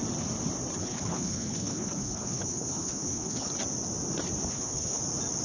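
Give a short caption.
A steady high-pitched insect drone over a rumble of wind and sea noise on the microphone.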